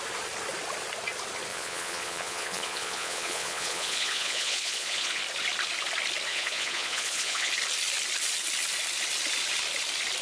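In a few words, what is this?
stream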